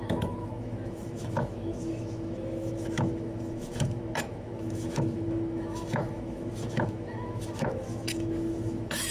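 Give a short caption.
Long kitchen knife slicing through a sushi maki roll.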